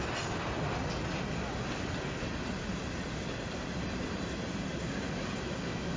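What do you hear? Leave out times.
Freight train of covered hopper cars rolling past at close range, a steady rumble and clatter of the wheels on the rails.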